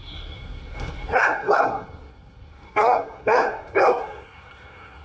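Golden retriever barking five times: two barks, a short pause, then three more. A faint, steady horn-like tone carries on in the background after the barks.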